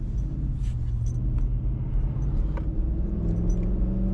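Ford 7.3-litre gas V8 of a 2024 Super Duty pickup, heard from inside the cab, pulling steadily under acceleration in the lower gears with road rumble underneath. The engine note steps a little higher about three seconds in.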